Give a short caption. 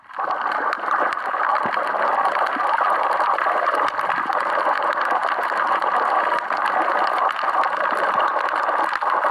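Underwater sound picked up by a camera submerged while snorkeling: a steady, muffled rush of water with many small clicks and crackles throughout.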